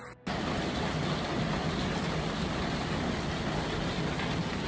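Heavy hailstorm downpour pelting a street, a dense, steady hiss that starts abruptly about half a second in.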